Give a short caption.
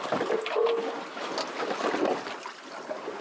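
Sea water sloshing and splashing against a sailboat's hull under way offshore, in irregular surges with short knocks and splashes throughout.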